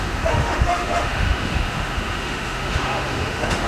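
Steady low rumble of open-air ambience with faint, brief voices of the people gathered around the roping box.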